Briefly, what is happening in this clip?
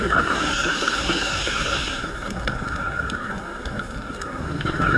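Scuba diver breathing through a regulator, heard underwater.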